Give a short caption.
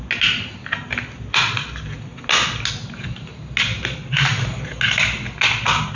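Sharp, irregular plastic clicks, about nine over the stretch, from a small white plastic remote control being handled and its buttons pressed to switch a solar UFO lamp on and off.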